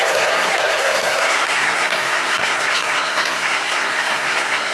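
Large audience applauding, with one voice holding a long cheer over the first second or so.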